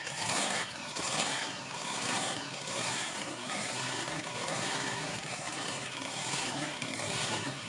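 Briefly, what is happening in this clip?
Modified pulling tractor's twin blown (supercharged) automotive engines running hard under load against the sled. The engine note climbs slightly.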